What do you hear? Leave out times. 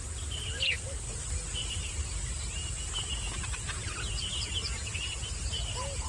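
Night ambience at a bush waterhole: small animals call over a steady high hiss and a low rumble.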